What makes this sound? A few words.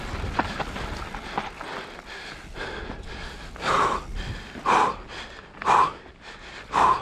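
breathing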